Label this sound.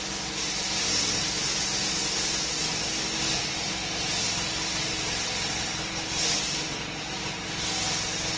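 machine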